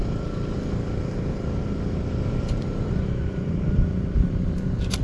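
Steady low hum of a running motor, like a vehicle engine, with a couple of sharp clicks near the end.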